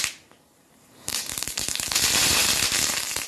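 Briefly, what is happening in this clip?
Red and green crackling fireworks burning together as a homemade ground 'flower': a dense run of rapid, irregular crackles.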